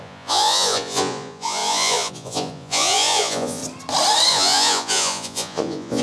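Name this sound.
power drill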